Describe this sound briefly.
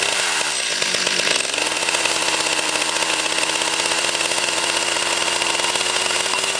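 Two-stroke chainsaw running, its engine revved down and up several times.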